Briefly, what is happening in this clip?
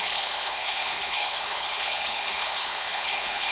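Handheld hair dryer blowing steadily: a constant rush of air with a thin high whine.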